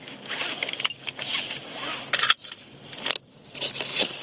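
Clothing rustling and scraping against a body-worn camera's microphone as the wearer moves, with a few sharp clicks and two brief cut-outs, about two and a half and three and a half seconds in.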